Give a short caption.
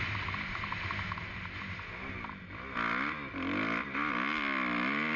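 Motocross bike engine heard from the rider's helmet, revving up and dropping back again and again as the throttle is opened and shut through the gears on a sand track. A steady rush of wind runs underneath.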